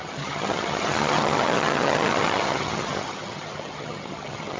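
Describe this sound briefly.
Ocean waves washing in.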